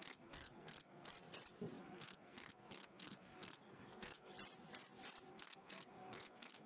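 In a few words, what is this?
cricket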